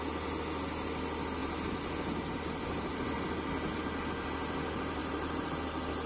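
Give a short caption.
Kubota DC68G combine harvester's diesel engine running steadily while its unloading auger pours threshed paddy into a trailer.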